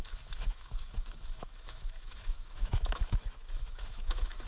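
Mountain bike rolling fast down a rough dirt and rock trail: tyres crunching over loose gravel and stones, with repeated sharp knocks and rattles from the bike over the bumps, thickest about two and a half seconds in. A steady low rumble of wind buffets the microphone throughout.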